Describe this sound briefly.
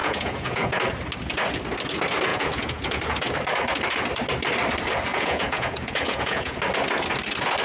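Heavy rain and hail drumming on the roof and windscreen of a Ford Ranger pickup, heard from inside the cab: a dense, unbroken patter of countless small hits.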